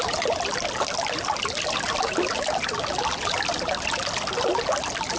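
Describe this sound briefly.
A small brook babbling: water trickling steadily, with many quick little gurgles.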